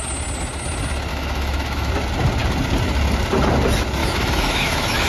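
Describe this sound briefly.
Peterbilt garbage truck with a New Way Sidewinder automated side-loader body running.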